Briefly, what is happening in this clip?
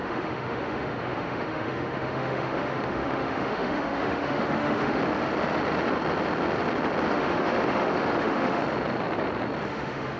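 Motorcycle riding at road speed: heavy wind rush on the microphone with the bike's engine running underneath.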